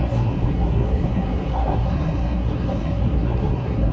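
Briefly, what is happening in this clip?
Odakyu Romancecar limited-express train running, a steady low rumble heard from inside the carriage.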